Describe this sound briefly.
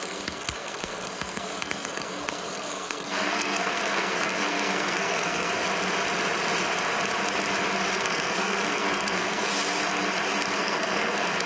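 Stick-welding arc crackling and hissing steadily as a bead is run on steel plate.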